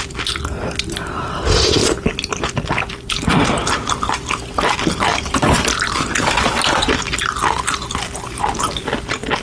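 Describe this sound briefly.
Close-miked eating of a clam and seafood hot pot with kalguksu noodles: wet chewing and crackling, with wooden utensils clicking and knocking in the foil pan and bowl.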